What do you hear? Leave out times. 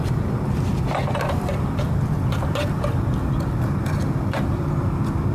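Eggs sizzling in a frying pan over a portable gas camp stove: a steady hiss over a low burner hum.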